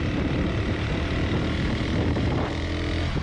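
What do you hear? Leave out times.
Motorcycle engine running steadily as the bike rides along, heard close up from the pillion seat.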